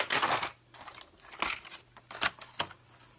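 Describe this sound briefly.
Clear plastic packaging tray crinkling and clicking as a plastic action figure is handled and worked out of it, in irregular bursts of crackles and clicks.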